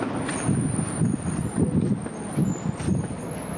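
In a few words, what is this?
traffic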